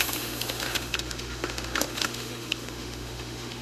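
Plastic fish bags and the box's plastic liner crinkling and rustling as water-filled bags are handled, in scattered crackles that are densest at the start and about two seconds in. A steady low hum runs underneath.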